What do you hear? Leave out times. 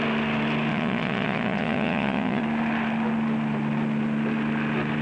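A steady mechanical drone: two low humming tones under an even hiss, holding constant throughout with no breaks or changes in pitch.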